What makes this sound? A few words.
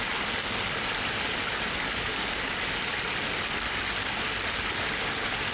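river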